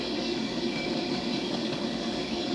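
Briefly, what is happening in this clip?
Coal train's hopper cars rolling steadily past on the track, played back from a railcam live stream through computer speakers.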